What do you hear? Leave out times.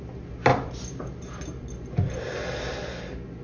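Phone being handled: a few sharp knocks and clicks.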